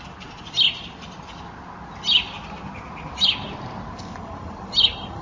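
A bird chirping: a short, high, loud call repeated about every second or so, five times, over a low steady background hum.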